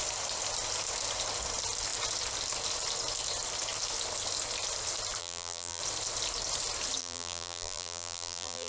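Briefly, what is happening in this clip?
Diced chicken frying in oil in a wok over medium-high heat: a steady sizzle with fine crackling, as eggs are cracked into the pan.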